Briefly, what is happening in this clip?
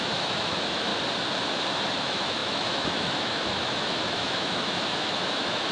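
River water cascading over a series of rock ledges and boulders in a waterfall, a steady, unbroken rushing and splashing.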